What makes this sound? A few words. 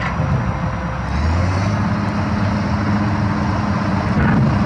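diesel engine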